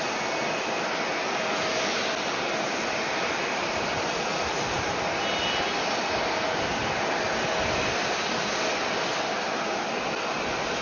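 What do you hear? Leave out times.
Steady jet engine noise from aircraft idling and taxiing at an airport: an even rushing hiss with faint steady tones on top.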